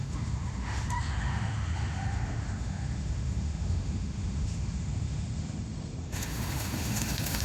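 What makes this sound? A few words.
rooster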